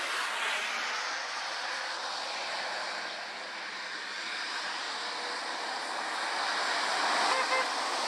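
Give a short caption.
MAN articulated lorry with a refrigerated trailer driving past close by on a wet road.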